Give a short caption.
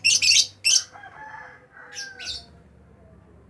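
Lovebirds chirping and squawking shrilly in four short bouts of rapid chatter.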